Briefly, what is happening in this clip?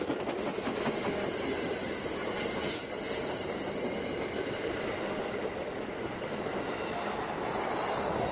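Amtrak passenger train led by a GE P42 diesel locomotive approaching and passing at speed.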